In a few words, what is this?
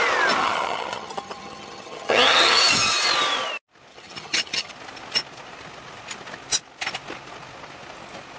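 chop saw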